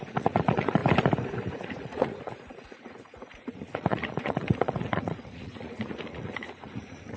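Specialized Turbo Levo Gen 3 electric mountain bike rattling over a rough dirt singletrack: irregular knocks and clatter from the bike as the tyres hit bumps, busiest about half a second in.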